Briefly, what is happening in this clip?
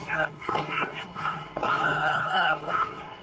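Gunfire.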